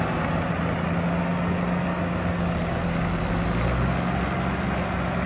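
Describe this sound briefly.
Farm tractor's diesel engine running steadily with a low, even drone.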